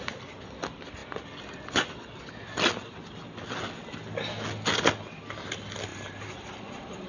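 Newspaper being unfolded and crumpled by hand, rustling and crinkling, with a few sharper crackles about one and a half, two and a half and four and a half seconds in.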